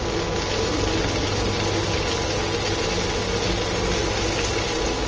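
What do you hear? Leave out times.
Okra and poppy-seed paste sizzling in oil in a non-stick pan as a spatula stirs them.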